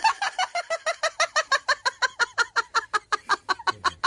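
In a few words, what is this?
hamster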